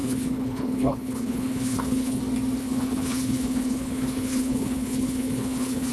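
A steady low machine hum, as from a fan or appliance motor, with a brief faint sound about half a second in.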